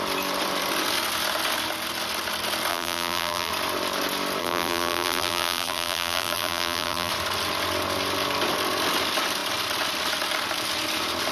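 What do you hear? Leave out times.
A small engine running steadily, driving a homemade wooden corn sheller, with a dense, noisy rush over the engine note. The engine pitch wavers slightly as the load changes.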